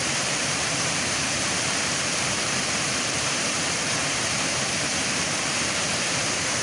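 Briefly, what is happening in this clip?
Small waterfall splashing into its plunge pool: a steady rush of falling water.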